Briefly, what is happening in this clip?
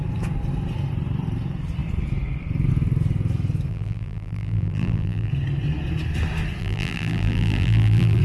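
Car passing on a rain-wet street.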